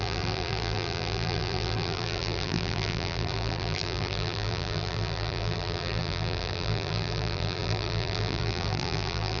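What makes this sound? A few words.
background hum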